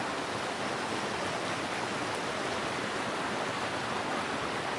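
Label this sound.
stream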